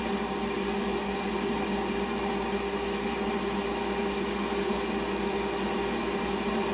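Small bench lathe running at a steady speed with a constant motor hum, while a hand-fed tool takes a cut on an eccentric held off-centre in the chuck.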